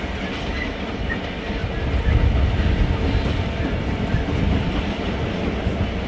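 A Class 66 diesel locomotive's two-stroke EMD V12 engine running as the locomotive passes slowly at the head of a freight train. It grows louder a little over one and a half seconds in and then holds steady.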